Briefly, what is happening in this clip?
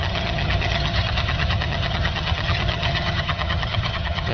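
John Deere 5820 tractor's diesel engine running steadily with a Strautmann manure spreader in tow.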